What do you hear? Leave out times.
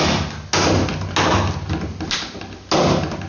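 Fox Trakker, a heavy kukri-style knife with a 24 cm N690Co steel blade, chopping into an upright wooden pole.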